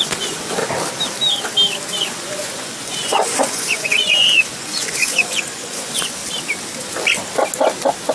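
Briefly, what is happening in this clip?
Chickens clucking and calling softly while scratching in straw and compost scraps.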